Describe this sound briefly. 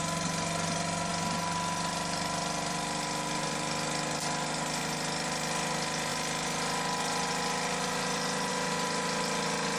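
Small toy steam engines running with a steady, rapid mechanical chatter and a hiss of steam.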